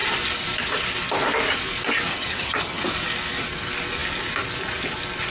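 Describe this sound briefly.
Pork pieces sizzling in hot oil in a steel wok as they brown and render out their fat, with a steady high hiss.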